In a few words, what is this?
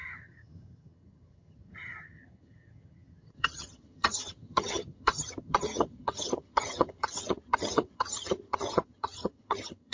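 whetstone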